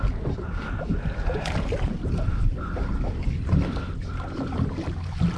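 Wind on the microphone and water against a fishing boat's hull, over a steady low rumble, with a faint high whine that comes and goes.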